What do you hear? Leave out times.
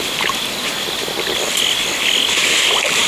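Frogs croaking in scattered short calls, over a steady high-pitched background chorus.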